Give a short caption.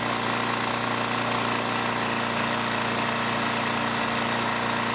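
Coleman Powermate 1500 portable generator's small engine running at a steady speed, an even drone with a buzzing rattle.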